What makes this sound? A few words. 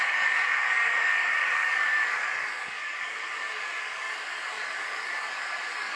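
blender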